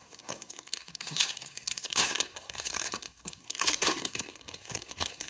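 Silver foil wrapper of a baseball card pack crinkling and tearing as it is ripped open by hand, stopping shortly before the end.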